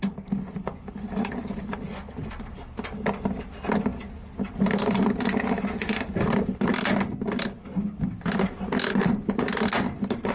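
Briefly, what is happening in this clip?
Ratchet wrench with a 13 mm socket clicking in repeated strokes as the nut on a toolbox J-hook bolt is tightened down, in runs of rapid clicks with short breaks between them.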